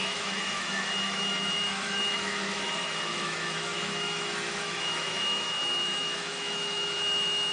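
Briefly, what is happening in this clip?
Robot vacuum cleaner running: a steady noise with a thin high whine held over it.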